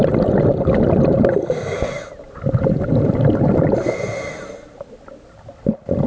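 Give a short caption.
Scuba diver breathing through a regulator underwater.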